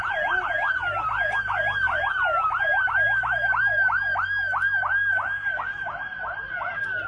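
Ambulance siren sounding a fast yelp, the pitch sweeping up and down about three times a second, ending in one longer falling glide near the end.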